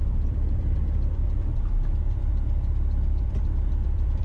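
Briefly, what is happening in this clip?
Western Star dump truck's diesel engine running steadily, heard from inside the cab as an even, low rumble.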